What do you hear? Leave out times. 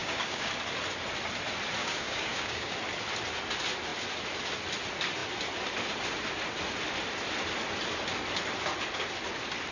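Hail and heavy rain falling on corrugated tin roofs: a steady, dense rattle of many small impacts.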